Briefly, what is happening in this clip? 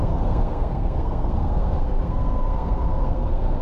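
Inside the cab of a truck driving along a dirt road: steady low rumble of the engine and tyres.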